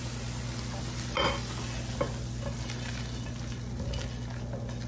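Roasted corn kernels and sliced jalapeños being scraped with a spatula out of a skillet into a mixing bowl, with a soft rattle of kernels. One sharp knock comes about one and a half seconds in, and a lighter click follows a moment later.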